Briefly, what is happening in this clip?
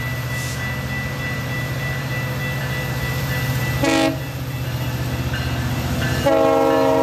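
GO Transit MP40 diesel locomotive sounding its horn in the level-crossing pattern of long, long, short, long as it pulls toward a grade crossing. Its engine rumble grows louder as it nears, and the last long blast runs as the locomotive reaches the crossing.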